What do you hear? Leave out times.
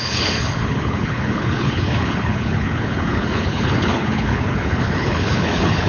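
Florida East Coast Railway intermodal freight train rolling past close by.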